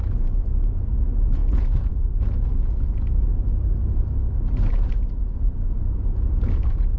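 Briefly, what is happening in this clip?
Car driving: a steady low rumble of engine and road noise, with occasional faint knocks.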